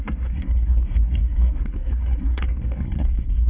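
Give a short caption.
Wind buffeting the microphone of an action camera on a cyclocross bike riding over grass, a steady heavy rumble with scattered sharp clicks and rattles from the bike over rough ground.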